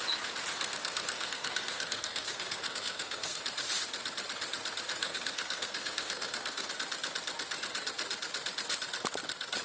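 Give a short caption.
Homemade drink-can Stirling engine running steadily, its crank and linkage clattering in a fast, even rhythm as it drives a small generator.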